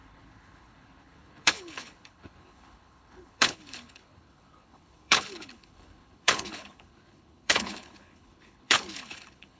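A wooden frame of two-by-fours being struck hard with a swung hand tool, about six blows one to two seconds apart, as it is knocked apart. Each blow lands with a sharp crack and a short ring that falls in pitch.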